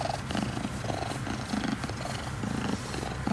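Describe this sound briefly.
Domestic cat purring steadily while being stroked on the head and chin.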